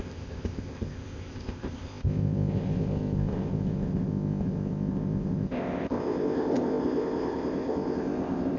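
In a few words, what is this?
airliner cabin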